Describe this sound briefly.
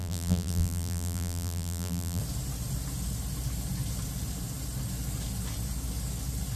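Kitchen faucet running steadily into a stainless steel sink while hands are washed under it.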